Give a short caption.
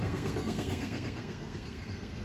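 Double-stack intermodal freight cars rolling past: a steady rumble of steel wheels on rail, with repeated wheel clicks.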